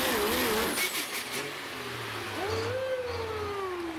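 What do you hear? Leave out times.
Pro Stock diesel 4x4 pulling pickup at full throttle, hauling a weight-transfer pulling sled. The engine pitch climbs steadily.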